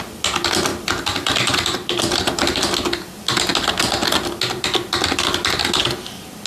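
Typing on a computer keyboard: quick runs of key clicks with short pauses between words, dying away about five and a half seconds in.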